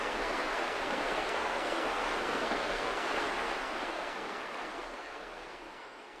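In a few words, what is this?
water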